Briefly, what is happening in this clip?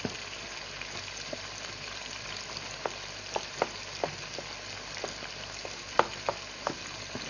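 Oil sizzling steadily as food fries in a pot, with a series of sharp knife taps on a wooden cutting board as olives are sliced thin.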